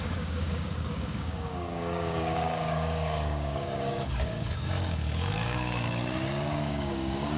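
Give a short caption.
Off-road vehicle engines running as ATVs and side-by-sides splash through a shallow creek, with rushing water. Later a side-by-side UTV's engine revs up and down repeatedly as it climbs a rock ledge.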